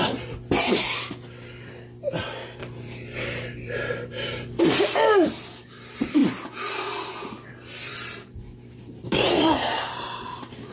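Short shouts and grunts of effort from people play-wrestling, about six sharp bursts, several falling in pitch, with breathing between them.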